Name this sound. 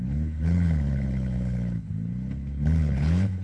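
buggy engine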